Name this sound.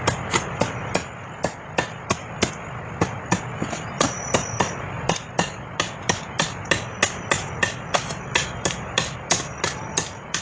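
wood chopping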